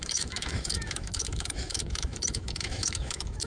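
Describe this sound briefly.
Ratchet strap buckle being cranked, a long run of rapid, sharp metallic clicks as the strap is tightened to winch a heavy electric tricycle up onto a bumper-mounted bike rack.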